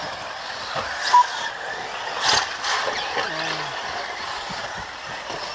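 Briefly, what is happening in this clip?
RC buggies racing on a dirt track: a steady whir of motors and tyres with scattered knocks.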